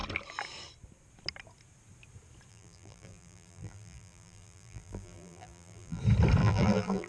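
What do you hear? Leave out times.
Underwater sound of a diver breathing through a regulator.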